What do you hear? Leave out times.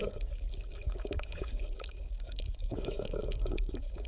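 Underwater water sound.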